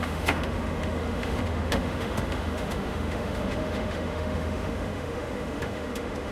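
Steady low rumble with an even noisy hiss, a few sharp clicks and a faint held tone.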